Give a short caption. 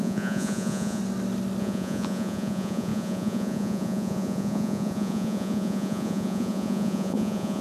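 Steady low hum of room tone, one even pitch with faint overtones.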